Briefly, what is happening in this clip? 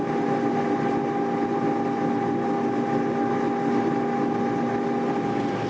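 A.O. Smith Legend 2000 commercial boiler firing: its induced-draft blower and burner run with a steady hum made of several steady tones.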